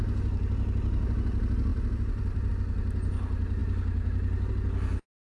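Motorcycle engine running steadily at low speed as the bike rolls slowly, a low, even rumble that cuts off abruptly about five seconds in.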